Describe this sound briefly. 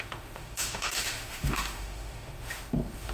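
Rubber hand roller being pressed and rolled over a flexible magnetic sheet on adhesive tape. It gives a quiet run of handling noise.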